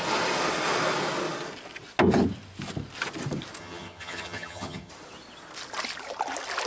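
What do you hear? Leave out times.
A person jumping off a rock ledge into a swimming hole.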